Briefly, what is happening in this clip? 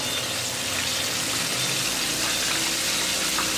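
Breaded chicken pieces deep-frying in hot oil in a pan: a steady, even sizzle of bubbling oil, with the flame turned down to a slow cook.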